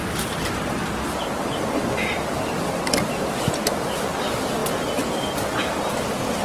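Brush rustling and footsteps of someone walking through forest undergrowth with an armful of dry sticks, with a few sharp twig snaps, the loudest about two and a half seconds in. Faint high chirps sound in the background.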